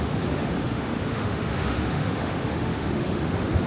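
Ocean surf washing steadily over the rocky shore, with wind buffeting the microphone.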